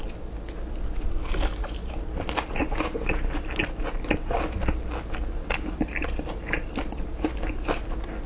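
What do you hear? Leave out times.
Close-miked eating: biting and chewing crisp Korean fried food (twigim), with sharp crunches, crackles and wet chewing. A few louder crunches stand out among the steady chewing.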